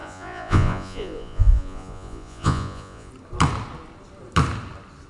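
A basketball bounced on a hardwood gym floor about once a second as a player dribbles at the free-throw line before her shot. Each bounce rings briefly in the hall, and there is a duller thump near one and a half seconds in.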